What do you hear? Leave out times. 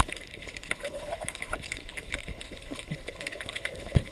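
Muffled underwater water noise through a camera's waterproof housing.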